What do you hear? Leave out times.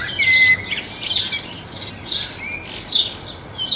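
Small garden songbirds calling.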